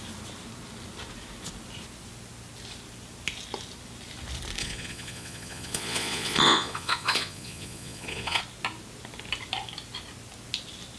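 Glass jar of strawberry jam being handled: one sharp loud click a little past halfway, as the jar is gripped and opened, then a table knife clinking and scraping against the glass as jam is scooped out.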